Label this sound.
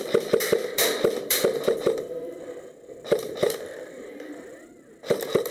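airsoft gun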